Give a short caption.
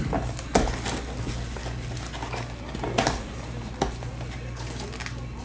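Hands unwrapping a shrink-wrapped hockey card blaster box and pulling out its foil packs: the plastic wrap and foil crackle and rustle, with several sharp crinkles and snaps.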